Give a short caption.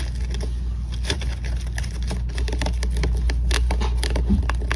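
Dwarf hamster gnawing on a wooden stick: a long run of small dry crunching clicks and scratches.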